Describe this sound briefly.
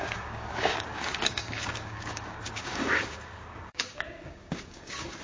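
Rustling and light knocks of plastic grooming brushes and rubber grooming gloves being handled and packed into a fabric grooming bag.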